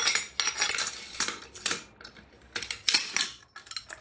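Metal clinking and rattling from a brass bathtub waste-and-overflow tee and its drain plunger assembly as they are handled: a quick, irregular series of sharp clinks.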